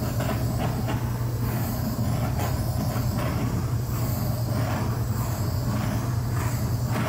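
Small handheld torch burning with a steady hiss as its flame is swept over freshly poured epoxy resin to pop the air bubbles rising in the coating.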